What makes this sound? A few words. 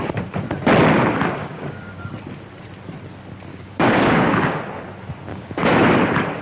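gunshot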